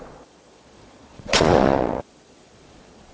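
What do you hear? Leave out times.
Golf club striking balls off a hitting mat.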